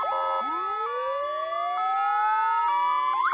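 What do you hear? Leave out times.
Several fire-engine sirens sounding together as a tribute from a volunteer fire brigade.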